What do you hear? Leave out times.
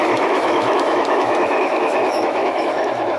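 1:22.5-scale model steam locomotive running along its track, giving a steady fast whirring rattle from its motor, gears and wheels on the rails.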